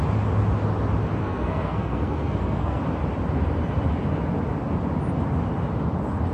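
Steady low rumble of outdoor city noise, with no single sound standing out.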